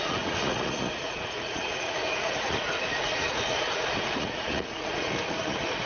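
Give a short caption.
Freight train of container and car-carrier wagons rolling past at reduced speed, wheels running steadily on the rails, with steady high ringing tones over the rolling noise.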